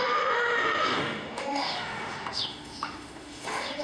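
A horse whinnying once, a long wavering call of about a second, with quieter voice-like calls and light hoofbeats after it.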